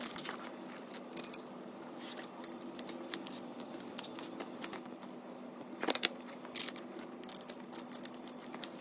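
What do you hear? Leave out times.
Plastic packaging bags crinkling and rustling as ab roller parts are handled, with sharp clicks and taps of the plastic and metal parts and bolts during assembly.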